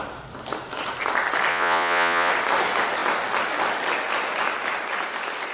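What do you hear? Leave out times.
Concert audience applauding.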